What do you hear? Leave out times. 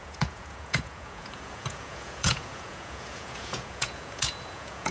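Wood fire crackling in a brick oven.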